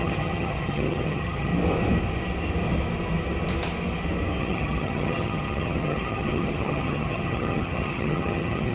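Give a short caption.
EVAC vacuum toilet flushing.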